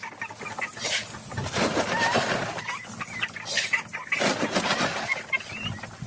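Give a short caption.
Laying hens clucking, mixed with crackling rustles and handling noises from woven plastic feed sacks being gripped and moved.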